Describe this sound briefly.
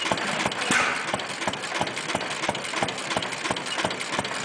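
Antique stationary gasoline engine running steadily, a rapid, even train of firing beats with no gaps.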